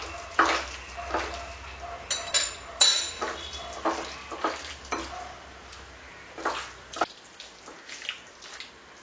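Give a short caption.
Hands squeezing and turning chicken pieces in a thick yogurt and spice marinade in a ceramic bowl: irregular wet squelches and soft slaps.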